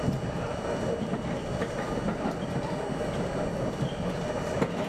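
R42 subway train running along the track, heard from inside the front car: a steady rumble of wheels on rail with a few sharp clicks as the wheels pass rail joints.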